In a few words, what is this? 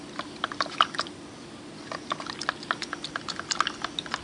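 stirring stick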